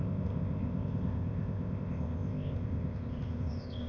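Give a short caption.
A steady low drone that does not change, with birds calling now and then in short, falling, whistled chirps.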